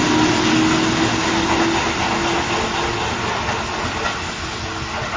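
Tobu 8000 series electric commuter train pulling out of the station: a steady traction-motor hum over the rumble of wheels on the rails as the cars pass close by. The sound fades as the rear car moves away, with the hum dying out about three seconds in.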